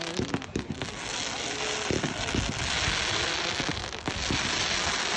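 Display fireworks rockets going off: a continuous hiss with many sharp bangs scattered through, the hiss heaviest in the middle.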